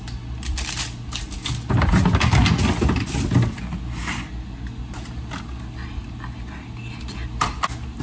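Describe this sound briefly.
Handling noises: plastic packaging crinkling and rustling.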